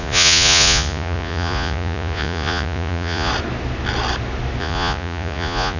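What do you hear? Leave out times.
Short rasping strokes of a hand tool fitting a repair patch into a Luger carbine's grip, taking off the high spots marked in black.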